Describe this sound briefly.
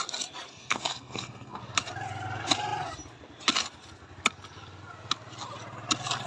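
A digging tool striking and scraping hard, stony soil in quick, irregular strokes, over a steady low hum.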